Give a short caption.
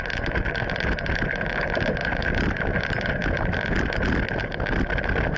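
Mountain bike ridden fast down a dirt forest trail: a constant rough rumble of tyres on dirt, thick with small knocks and rattles from the bike, mixed with wind noise on the action-camera microphone.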